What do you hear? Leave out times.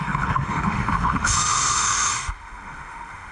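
Scuba diver's exhaled breath bubbling out of the regulator, heard underwater.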